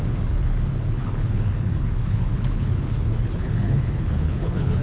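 Road traffic: a steady low rumble of motor vehicles on a busy city street.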